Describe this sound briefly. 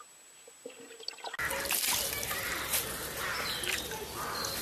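Shallow water splashing and trickling as a wild cat wades through a pool.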